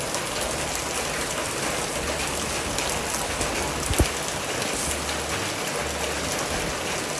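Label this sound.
rain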